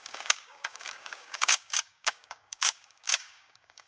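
Airsoft replica gunfire: about eight sharp pops at irregular spacing, then quieter near the end.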